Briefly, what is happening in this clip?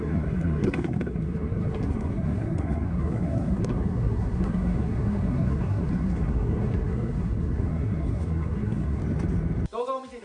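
Airliner cabin noise heard from a window seat: the loud, steady rush of jet engines and airflow.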